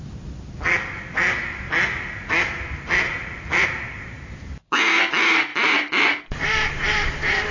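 Live mallards quacking in flooded timber, a string of about six evenly spaced quacks. About four and a half seconds in, four quacks blown on a JJ Lares A5 mallard duck call copy it, followed by quicker quacking from the real birds.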